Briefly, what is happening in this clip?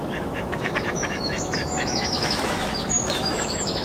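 Ducks quacking on a small lake in a long run of quick repeated calls, over a steady outdoor hiss. Songbirds chirp faintly throughout.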